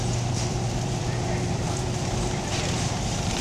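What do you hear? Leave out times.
Steady low hum of a large warehouse store with a faint constant higher tone, a few short sharp clicks and rattles, and background voices.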